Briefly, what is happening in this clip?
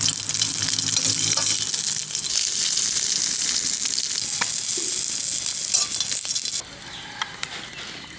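Whole green and red chilies frying in oil in a metal wok over a wood fire.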